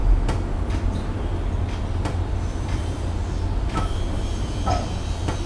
neoscenes: drippy faucet and clock
Dawes Point NSW, Australia